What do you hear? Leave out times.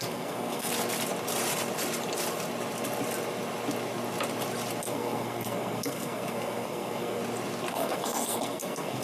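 Snow crab shells being cracked and snapped apart by hand: scattered sharp cracks and clicks, some in quick clusters, in an otherwise quiet room.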